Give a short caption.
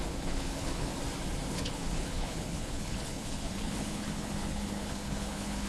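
Scania P250 lorry's five-cylinder diesel engine running on the move, heard from inside the cab over a low rumble of tyres on a wet road.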